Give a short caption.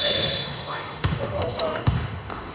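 Basketball bouncing on a hardwood gym floor, a few sharp knocks echoing in a large hall.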